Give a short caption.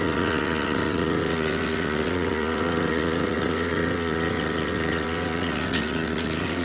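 Backpack brush cutter's small petrol engine running steadily at high speed while cutting grass and weeds, its pitch wavering slightly as the load changes.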